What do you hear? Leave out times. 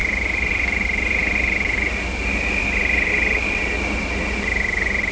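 Livestock bleating.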